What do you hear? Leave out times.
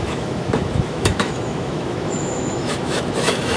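A carved wooden thunderbird on a steel mount being fitted onto the top of a square steel box-section post.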